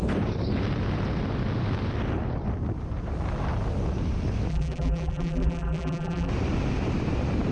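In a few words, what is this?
wind noise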